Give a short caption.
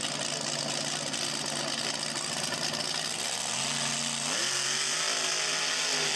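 Front-engine dragster's engine running at a steady idle.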